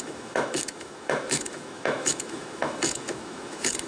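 Ratchet wrench on a socket extension snugging down a battery terminal nut, giving a sharp click with each short back-stroke, about five in all, roughly one every three-quarters of a second.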